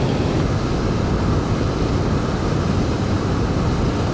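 Steady rushing of river water tumbling through a spillway, an even noise without breaks.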